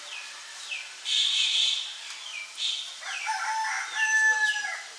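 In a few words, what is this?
rooster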